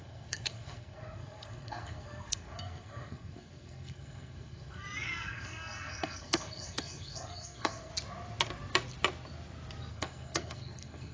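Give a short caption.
Spoon and fork clinking and scraping against a plate and a glass bowl during a meal, in scattered sharp clicks.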